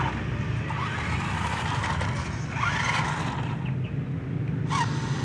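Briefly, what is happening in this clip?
Toy RC 4x4 rock crawler driving on gritty concrete: a steady low hum from its motor and gears.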